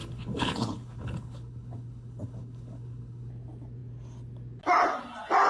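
A dog gives two short whimpering cries in the first second, then there is only a low steady hum. Near the end, loud barking starts: two barks about half a second apart.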